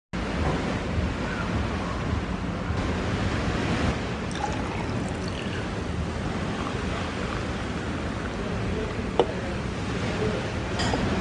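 Cola poured from a can over ice in a glass, fizzing with a steady crackling hiss, with a faint tick or clink now and then.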